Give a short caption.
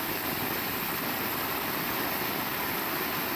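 Heavy rain falling steadily: a dense, even hiss that does not change.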